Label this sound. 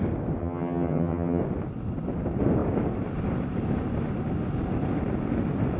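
wind noise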